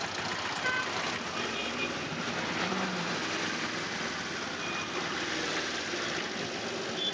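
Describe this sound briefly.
Auto rickshaw's small engine running as it moves through city traffic, heard from inside its open cab, with vehicle horns honking several times.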